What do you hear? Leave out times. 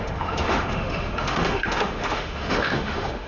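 4x4 driving over a rough dirt track, heard from a camera mounted on the outside of the vehicle: a steady low rumble with irregular knocks and rattles as it bumps along.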